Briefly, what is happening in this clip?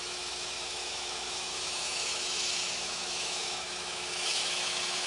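Belt grinder running with a steady motor hum while a 1084/15N20 damascus steel knife blade is ground on a coarse 24-grit belt, throwing sparks. The grinding hiss swells and eases several times as the blade is pressed on and moved across the belt.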